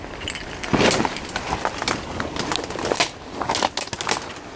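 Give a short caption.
Leaves rustling and twigs snapping as someone pushes through dense undergrowth on foot, in irregular crackles and snaps.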